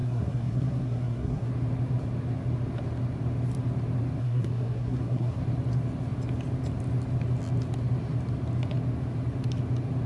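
A steady low mechanical hum, as of a mains-powered machine running, with faint scattered light ticks over it. It cuts in abruptly just after the start.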